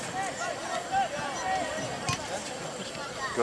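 Indistinct voices of players and spectators calling out across a soccer field, over a low background hum, with one louder shout near the end.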